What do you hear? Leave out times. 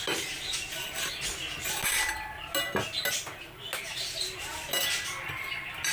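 Kitchen utensils clinking and knocking against dishes in irregular sharp taps, with birds chirping faintly in the background.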